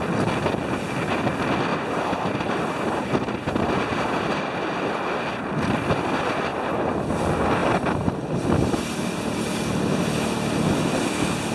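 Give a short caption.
Small boat underway at half throttle through choppy sea: a Suzuki outboard motor running steadily, mixed with wind rushing over the microphone and water rushing past the hull.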